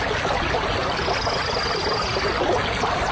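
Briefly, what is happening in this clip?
Steady rushing of stream water.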